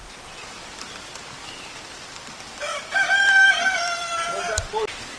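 A rooster crowing once, about two and a half seconds in: a single drawn-out call of about two seconds that drops at the end. Light rain is pattering underneath.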